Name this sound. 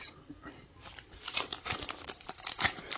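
card pack wrapper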